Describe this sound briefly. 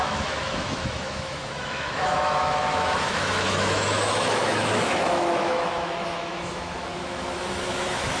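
Tow trucks and other vehicles in a convoy driving past one after another, the engine and road noise rising and falling as each goes by. Vehicle horns sound several times as they pass.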